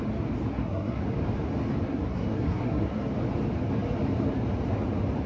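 Running noise heard from inside a Yokohama Municipal Subway 3000S-series car travelling through a tunnel: a steady, even rumble of the wheels on the rails and air in the tunnel, with no rise or fall in pitch.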